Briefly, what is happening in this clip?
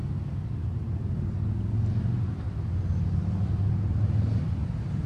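Federal Sign & Signal Model 7 electromechanical siren, installed 1954, winding down slowly after a full alert: a low, wavering drone.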